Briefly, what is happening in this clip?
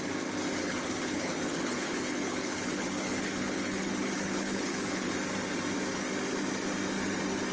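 Kubota B1600 compact tractor's three-cylinder diesel engine running steadily at a constant pitch while mowing grass, heard close up from the driver's seat.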